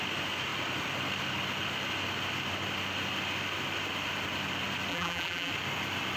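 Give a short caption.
Machinery running steadily: an even mechanical noise with a low hum under a continuous hiss, unchanging throughout.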